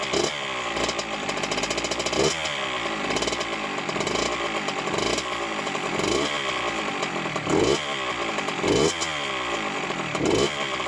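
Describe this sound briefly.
2003 Honda CR85R's 85cc single-cylinder two-stroke engine running on its first start after a top-end rebuild, blipped again and again so each rev rises sharply and falls back to idle.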